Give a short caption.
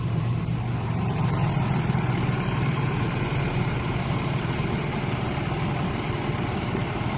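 Engine of a truck-based road-rail vehicle running steadily.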